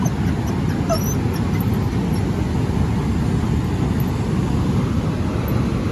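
Steady low rush of the Saint Lawrence River rapids, with a Bedlington terrier–whippet cross dog giving a brief, faint whimper about a second in.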